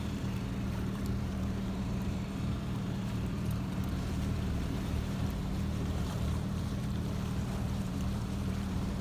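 Outboard motor of a small sailing yacht running steadily at an even pitch, with wind and water noise over it.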